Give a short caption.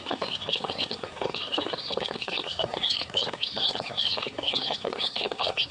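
A brood of day-old chicks peeping constantly, many high cheeps overlapping without a break, mixed with quick taps of beaks pecking feed off the bottom of a plastic basin.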